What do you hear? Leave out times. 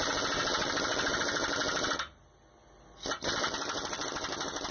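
Pneumatic impact wrench with a large deep socket hammering on the screw of a torsion bar unloading tool, working the torsion bar load off so the adjuster key comes loose. A few short blips come first.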